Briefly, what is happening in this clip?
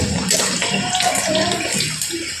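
Chunks of pork deep-frying in a stainless steel wok of hot oil, a steady hissing sizzle, with sharp clacks of metal tongs against the pan as the pieces are turned.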